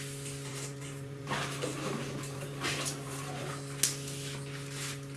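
A laptop's taped cardboard box being handled: scattered short rustles and one sharp click a little after the middle, over a steady low hum.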